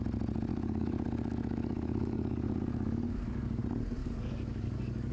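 Large adventure motorcycle engine running steadily at idle, loud and close, with an even, unchanging note.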